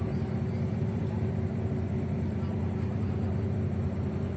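Steady low hum and rumble of the passenger ship Dorolonda's engines running as she casts off from the quay.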